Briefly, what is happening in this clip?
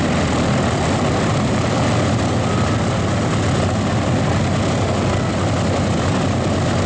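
Four Wright R-3350 radial engines of a Boeing B-29 Superfortress running with propellers turning, a loud, steady drone.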